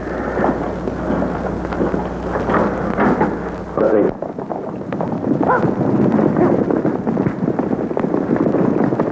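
A group of horses galloping on a dirt street, a rapid clatter of hoofbeats, with a loud burst about three and a half seconds in.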